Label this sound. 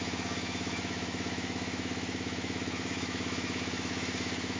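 bandsaw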